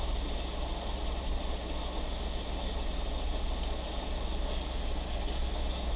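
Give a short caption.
Steady low hum and hiss, with faint irregular scratching of a Hunt School dip pen nib dragging across paper as it inks lines. The nib is catching and nipping the paper fibres as it goes.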